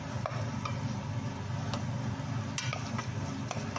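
A wooden spatula clicking and scraping against the pan as sauce-coated chicken pieces are stirred, a dozen or so short irregular clicks. Under it a steady low rumble is the loudest sound.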